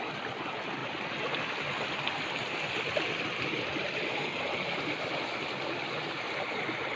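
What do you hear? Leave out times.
Shallow rocky stream gushing over stones into a pool: a steady rushing and splashing of water.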